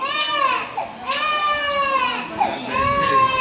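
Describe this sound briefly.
A baby crying.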